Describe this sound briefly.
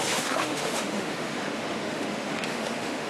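Shallow river water running over stones.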